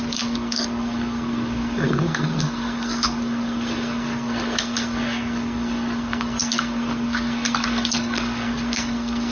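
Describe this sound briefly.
Handling and eating a chocolate-covered wafer: a plastic candy wrapper crinkling and tearing, and the crisp wafer crunching as it is bitten and chewed.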